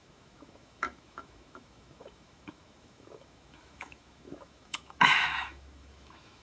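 Sipping a drink through a straw, with faint small mouth clicks and swallows, then a loud breathy exhale about five seconds in, as after a refreshing gulp.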